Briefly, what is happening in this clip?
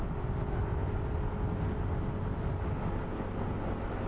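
Yamaha NMAX 155 scooter's single-cylinder engine running on the move, its note rising and falling with the throttle, under heavy wind rumble on the microphone.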